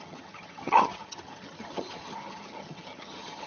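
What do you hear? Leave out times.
A dog's short, sharp barks over low background noise.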